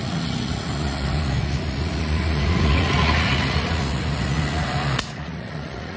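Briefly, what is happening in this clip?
Carbide (acetylene) gas-welding torch flame hissing and rushing steadily while it heats and welds the broken neck of a steel motorcycle exhaust pipe.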